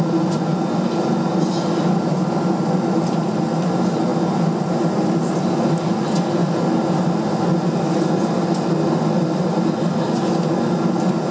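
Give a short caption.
Steady low cabin hum inside a parked Airbus A319, with a few held tones and no change in level: the aircraft's air-conditioning and ventilation running.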